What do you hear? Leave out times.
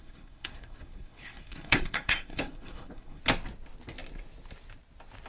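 A blade being worked into a chair-leg joint to cut through hardened polyurethane construction adhesive.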